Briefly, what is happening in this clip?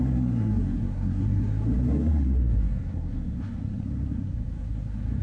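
Rewaco GTR turbo trike engine running.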